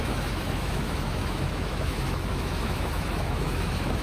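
Steady rushing noise of water along the hull of a sailboat under way, with no distinct tones or knocks.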